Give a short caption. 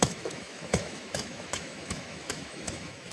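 A small hand hoe with a wooden handle chopping repeatedly into dry, stony ground.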